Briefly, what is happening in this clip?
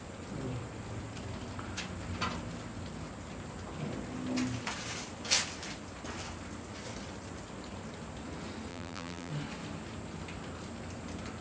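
Steady rain falling, with a few sharp drip or drop ticks scattered through it.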